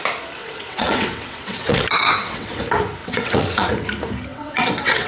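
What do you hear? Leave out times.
Wooden spoon scraping yogurt from a bowl into a pressure cooker with a few sharp taps.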